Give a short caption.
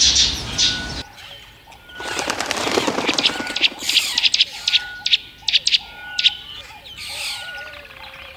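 Small songbirds chirping and twittering.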